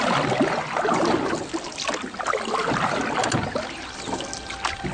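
Small waves lapping at the lake shore, making irregular little splashes and clicks, with one sharper click about three and a half seconds in.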